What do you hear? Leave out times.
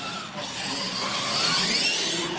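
Radio-controlled monster trucks racing flat out, their electric motors and gears whining high and gliding up and down in pitch as they speed up and ease off.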